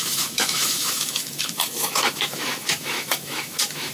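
Eating Fruity Pebbles cereal with milk: a spoon in the bowl and crunchy chewing, a string of short, irregular crunches and clicks, several a second.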